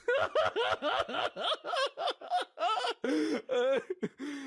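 A person laughing in a rapid run of short, pitched bursts, about three a second.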